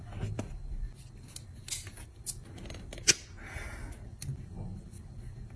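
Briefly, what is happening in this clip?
Paperboard product box being handled and opened.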